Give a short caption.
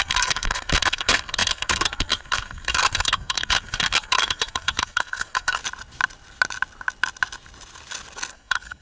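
Handling noise from a camera worn by a running Jack Russell terrier: dense crackling and rattling as the camera knocks and rubs against the dog and its harness.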